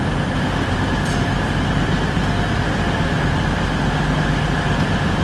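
Class 222 Meridian diesel multiple units standing at the platform with their underfloor diesel engines idling: a steady hum and rumble.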